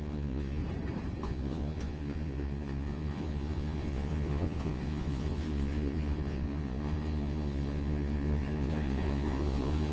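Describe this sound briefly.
Freight train cars, covered hoppers and tank cars, rolling past close by: a steady, loud rumble of steel wheels on rail.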